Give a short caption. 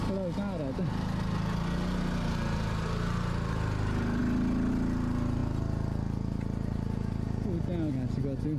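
Motorcycle engine running steadily while riding.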